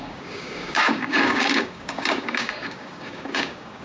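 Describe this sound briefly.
Steel bracket clicking, knocking and scraping against the metal bed of a small wood lathe as it is slid and fitted into place by hand.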